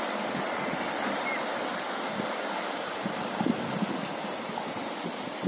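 Fast river current rushing steadily over a shallow riffle, with a couple of brief knocks in the second half.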